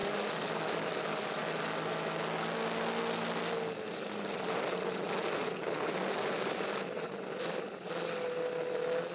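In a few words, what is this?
race car engine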